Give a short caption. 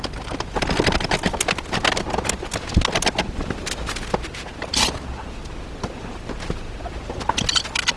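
Irregular clicks and clunks of a trolley jack and its handle being worked at a car's front wheel.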